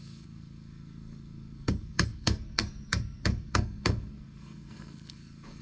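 Eight hammer blows in quick succession, about three a second, each with a short metallic ring, as a hammer drives a fastener into a log wall to anchor a tie-down strap.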